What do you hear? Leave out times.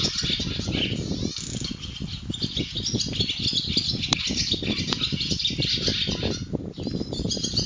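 A flock of barn swallows twittering, many overlapping chirps and warbles with hardly a pause, over a steady low rumble.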